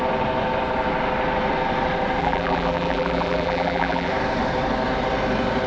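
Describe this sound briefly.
Air ambulance helicopter lifting off and flying away, a steady rotor and turbine drone with a held, pitched whine.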